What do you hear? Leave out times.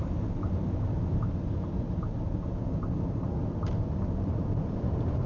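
Road and engine noise inside the cabin of a Bentley Bentayga First Edition at highway speed.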